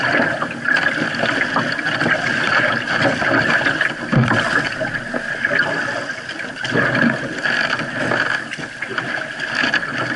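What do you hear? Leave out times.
Kayak paddling: irregular paddle strokes and water splashing and lapping against the hull, with a couple of dull knocks.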